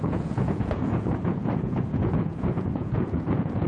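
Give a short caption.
Aerial fireworks shells bursting in a rapid, near-continuous barrage of bangs and crackles, with low rumbling echoes.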